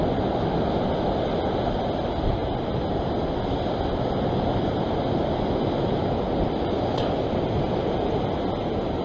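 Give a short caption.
Sea surf washing over a rock ledge.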